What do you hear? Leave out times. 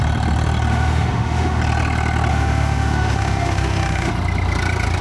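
Tractor diesel engine running steadily while pulling a soil-loaded tipper trailer.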